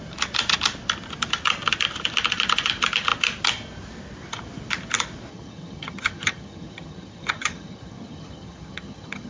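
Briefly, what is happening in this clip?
Keys of a 60% mechanical keyboard with Outemu Brown switches being pressed: quick runs of rapid keystrokes broken by slower single presses.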